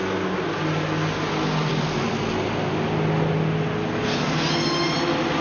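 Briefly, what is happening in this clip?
Several race car engines running and passing one after another, their pitches overlapping and gliding up and down.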